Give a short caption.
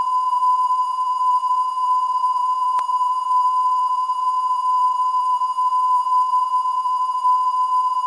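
Steady 1 kHz broadcast line-up test tone played with colour bars.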